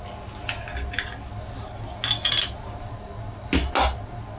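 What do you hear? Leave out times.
Sharp clicks and knocks of kitchen items being handled out of view.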